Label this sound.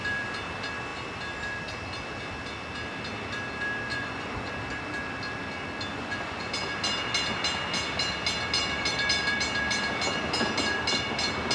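crossing bell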